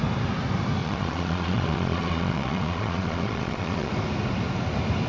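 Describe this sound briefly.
Jet airliner passing.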